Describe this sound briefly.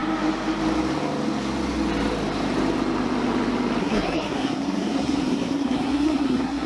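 A car engine running at a steady idle.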